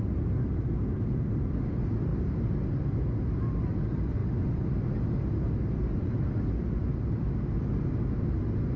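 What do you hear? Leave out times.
Airbus A220-300 cabin noise in flight: a steady low rumble of its Pratt & Whitney PW1500G geared turbofans and the airflow past the fuselage, heard inside the cabin.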